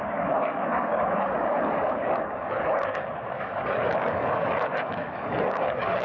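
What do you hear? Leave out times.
Jet noise from a Dassault Rafale fighter flying a display.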